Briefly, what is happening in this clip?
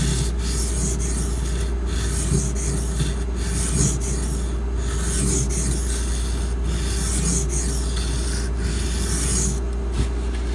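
A 1095 carbon-steel pocketknife blade being stroked back and forth on a Shapton Glass sharpening stone while its bevel is reprofiled.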